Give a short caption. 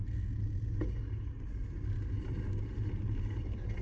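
Riding noise from a cyclocross bike being raced over rough ground: a steady, loud low rumble of wind on the onboard camera's microphone, with the bike rattling and a few sharp knocks.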